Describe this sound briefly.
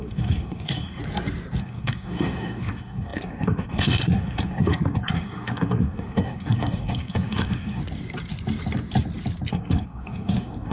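Small clicks, taps and scrapes of a flat screwdriver and copper wire on a light switch's brass terminal screws as the wires are hooked and screwed down.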